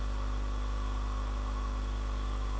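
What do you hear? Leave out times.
Steady low electrical hum with faint hiss, unchanging in level throughout.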